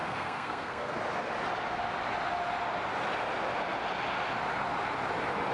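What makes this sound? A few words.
road traffic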